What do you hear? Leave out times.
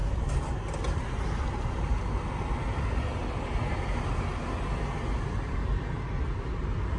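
Road and engine noise of a car heard from inside as it pulls away from a stop.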